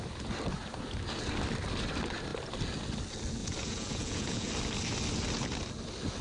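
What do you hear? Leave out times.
Wind buffeting the microphone over the rumble of a mountain bike's tyres on a rough gravel trail at speed, with many small knocks and rattles from the bike.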